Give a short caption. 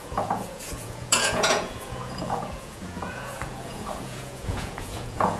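A hand mixing crumbly semolina, sugar and ghee in a glass bowl, with irregular light clinks as the fingers knock against the glass.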